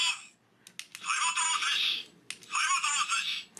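The MP-44 Optimus Prime backpack's built-in sound unit plays short recorded Japanese voice lines of Convoy through a tiny, tinny speaker, three in a row. There are a couple of sharp clicks about half a second in, which fit the backpack's button being pressed.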